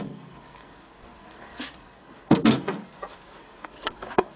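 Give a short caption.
Handling noise of a Singer electric sewing machine: irregular knocks, clicks and rattles in short clusters as the machine is touched and shifted about. The motor is not running.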